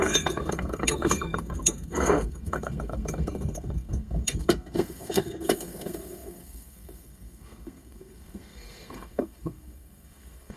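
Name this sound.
pouring water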